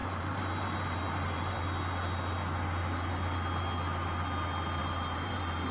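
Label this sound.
electric ducted fan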